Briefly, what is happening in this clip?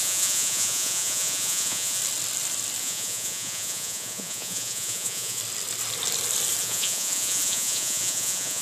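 Batter-coated potato pakoras deep-frying in hot oil: a steady sizzle with small crackles that slowly grows fainter.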